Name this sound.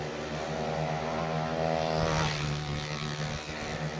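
motorcycle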